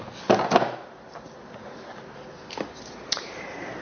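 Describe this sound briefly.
Handling knocks in a quiet room as a bottle is put away and a tub of cleaning paste is picked up.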